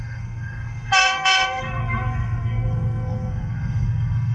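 Diesel locomotive horn sounding two short blasts about a second in, its lower notes trailing off over the next two seconds, over the steady low rumble of a freight train.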